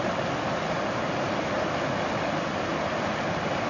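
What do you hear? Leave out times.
River rapids rushing steadily over rocks.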